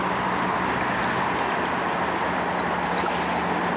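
Steady rushing of a fast river current, with a faint low hum underneath and a single short click about three seconds in.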